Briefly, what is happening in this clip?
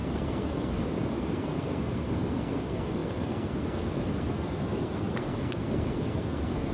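Steady rush of river water pouring over a low dam.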